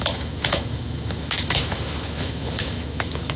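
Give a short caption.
Scattered light clicks and crackles, about seven of them at uneven spacing, from a thin plastic adhesive silkscreen transfer being peeled up off its surface.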